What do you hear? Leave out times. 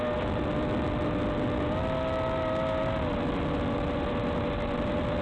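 Brushless motors of an FPV racing quadcopter whining at a fairly steady throttle.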